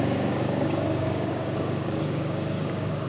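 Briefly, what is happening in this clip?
A motor vehicle engine running steadily nearby, a low even hum.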